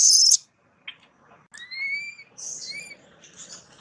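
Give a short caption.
Baby macaque crying: a rapid run of short, high-pitched rising squeaks broken by several louder, longer screams. These are the distress calls of a trapped infant.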